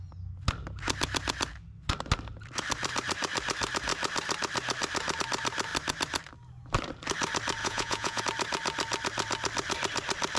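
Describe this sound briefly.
Electric gel ball blaster firing on full auto: long runs of rapid, evenly spaced shots over a low hum, stopping briefly several times between bursts.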